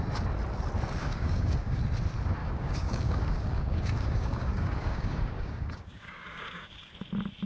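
Strong wind buffeting a helmet camera's microphone on a snowy mountain slope: a heavy, low rumble of wind noise. About five and a half seconds in it drops away sharply to a much quieter, gusty level.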